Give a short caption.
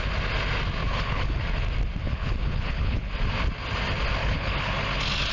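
Diesel engine of a sprayer truck idling steadily, with wind rumbling on the microphone.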